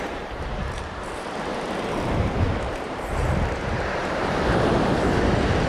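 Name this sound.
ocean waves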